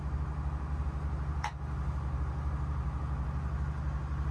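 Motorboat engine running steadily underway, a low, evenly pulsing drone. A single sharp click about one and a half seconds in.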